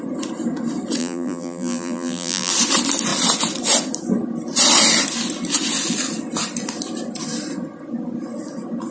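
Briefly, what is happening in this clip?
Needle and thick yarn pushed and drawn through a woven plastic sack, giving short rasping, crinkling swishes in several clusters as the yarn is pulled through the weave. A faint steady hum lies underneath.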